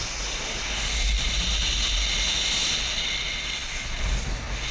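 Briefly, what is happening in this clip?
Wind buffeting an action camera's microphone and water spray hissing off a wakeboard as the rider is towed along, a steady rushing noise with low rumble.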